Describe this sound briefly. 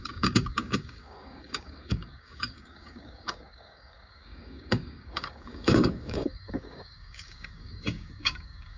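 Scattered taps, scrapes and clicks of hand work at a bench: a wood chisel paring a recess out of a wooden block, and the metal toy tractor body being handled and set down on the wood. A few sharp knocks stand out.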